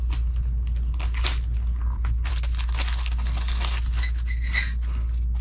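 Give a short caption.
Clear plastic kit-parts bag crinkling as it is cut open with scissors and handled, with scattered sharp clicks of small plastic parts. A steady low hum runs underneath.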